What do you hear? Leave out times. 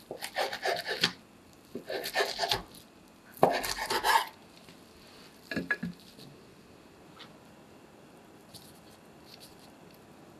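Chef's knife slicing a thin egg omelette on a wooden cutting board, the blade knocking the board in short runs of quick cuts.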